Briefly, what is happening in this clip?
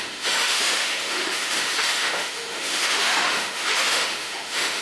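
Plastic packing wrap crinkling and rustling in irregular bursts as it is cut open with a knife and pulled apart by hand.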